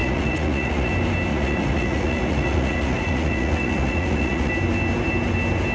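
Metra diesel locomotive's engine running steadily close by: a loud, even drone with a constant high whine over it.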